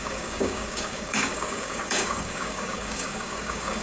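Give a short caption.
Cookware clattering: a utensil knocking and clinking against a pot of nearly cooked macaroni in a dozen scattered strokes.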